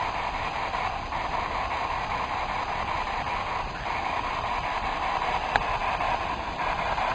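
Steady hiss of room tone and microphone noise, with a single sharp click about five and a half seconds in.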